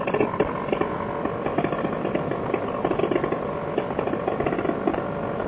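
Paramotor trike engine idling faintly under a steady scatter of small crackles.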